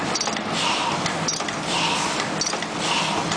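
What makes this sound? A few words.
crimping machine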